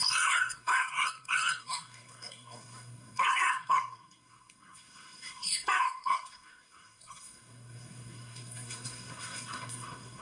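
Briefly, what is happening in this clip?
Dog barking in short bursts.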